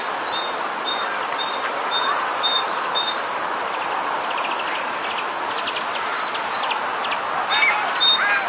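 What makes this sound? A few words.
songbird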